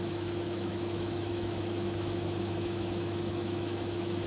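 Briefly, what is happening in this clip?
Belt grinder running with a steady motor hum as wooden revolver grip panels are sanded on its abrasive belt, the gritty sanding hiss growing and fading as the wood is pressed on and eased off.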